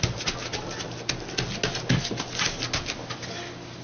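Seasoning shaker shaken over a raw brisket: a quick, irregular run of sharp clicks and rattles that stops about three and a half seconds in.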